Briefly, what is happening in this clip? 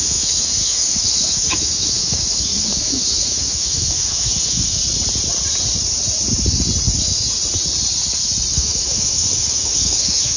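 Summer cicada chorus: a steady high hiss that does not let up.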